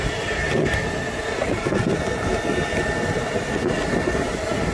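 A handful of sharp clicks and knocks from plastic and rubber intake ducting being pushed back into place by hand under the hood, the loudest about a second in, over a steady background hum.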